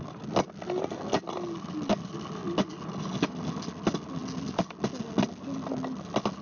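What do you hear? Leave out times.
A bike being ridden, rattling with many irregular sharp knocks and clicks over a steady hum, with a few short squeaks.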